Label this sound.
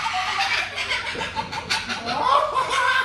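cockatoo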